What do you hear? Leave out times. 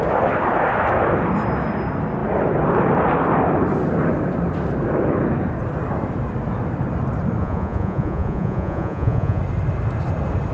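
Aircraft engine noise.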